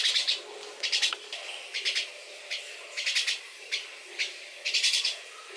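Young starling calling: short harsh, buzzy calls repeated about every half second to a second, the loudest right at the start.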